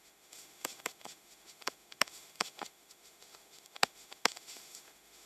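Light, sharp ticks of handwriting strokes landing on a tablet's touchscreen, about a dozen irregular taps as words are written out.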